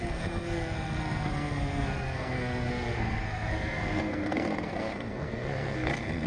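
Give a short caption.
Honda CR125 single-cylinder two-stroke motocross engine revving up and down again and again as the bike accelerates, shifts and backs off around the track. Wind rushes over the microphone, and there are a few sharp knocks.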